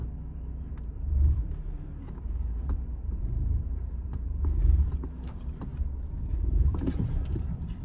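BMW E46 318i's four-cylinder engine heard from inside the cabin, a low rumble that swells three times under light throttle as the car creeps forward onto a car trailer, with a few light knocks.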